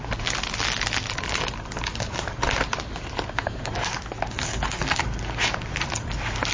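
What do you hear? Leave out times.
Plastic bubble mailer crinkling and a small cardboard product box being handled.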